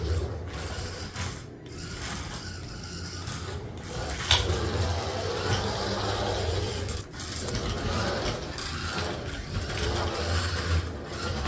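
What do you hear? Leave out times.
Small DC gear motors of an Arduino RC car whirring in runs as the car drives about on a hard floor.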